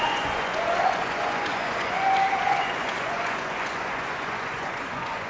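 Audience applauding, with a few short calls from the crowd, the applause gradually dying away near the end.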